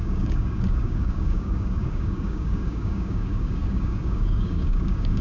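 Car cabin noise while driving: a steady low rumble of engine and road heard from inside the car, with a couple of faint clicks.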